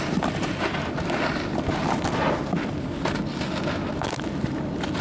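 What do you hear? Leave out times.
Soaked charcoal slabs crumbled and mashed by hand in a tub of water: wet, gritty crumbling with irregular sharp crackles and clicks as pieces break apart.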